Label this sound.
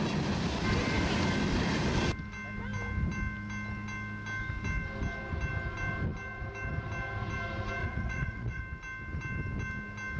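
freight train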